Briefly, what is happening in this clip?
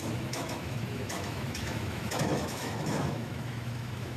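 Vehicle engines running steadily in heavy rain, with a low even hum under the hiss of the rain. A few sharp taps come at scattered moments.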